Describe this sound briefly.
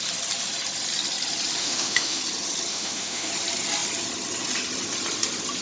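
Lamb chops sizzling in a hot grill pan.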